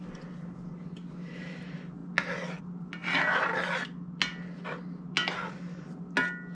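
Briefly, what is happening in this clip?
A metal spoon scraping and knocking against a cast iron skillet in irregular strokes, stirring and spreading out cooking meat in a thick sauce. A steady low hum runs underneath.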